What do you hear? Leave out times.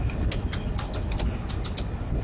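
Typing on a computer keyboard: irregular runs of key clicks broken by short pauses, over a steady high-pitched whine.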